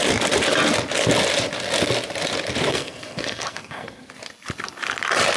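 Plastic wrapping crinkling and rustling as a stainless-steel mixer-grinder jar is handled and pulled out of its bag, in uneven bursts that ease off and then come back louder near the end.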